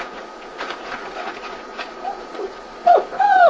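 Four-week-old German Shepherd puppy whining: three short, high, arched whines near the end, after a few faint scattered ticks and scuffs.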